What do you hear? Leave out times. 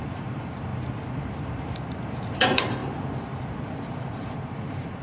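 Soft, repeated rubbing of a bristle-tipped stick over a cat's fur.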